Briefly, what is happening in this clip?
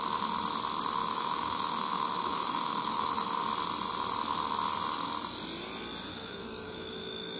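Maxon 2140.937 brushed DC motor running unloaded on a DC supply: a steady high whine over a hum.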